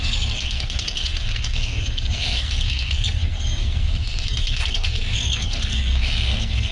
North Sunderland, UK - arctic tern colony ...
Inner Farne ... Farne Islands ... arctic tern colony ... they actively defend their nesting and air space ... and then some ... background noise from people ... planes ... boats and creaking boards ... warm dry sunny day ... parabolic ...